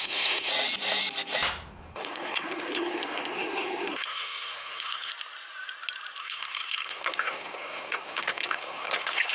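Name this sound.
drill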